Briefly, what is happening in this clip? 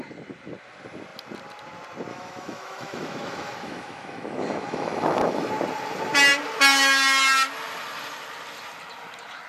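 International LT Series semi tractor, running without a trailer, driving past.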